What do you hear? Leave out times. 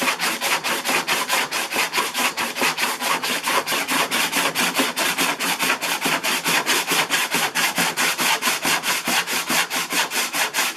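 Hand block sanding: a sanding block with sandpaper rubbed back and forth over cured EverCoat body filler on a model aircraft cowl, in fast, even strokes without a break. This is the filler being sanded down level and feathered in.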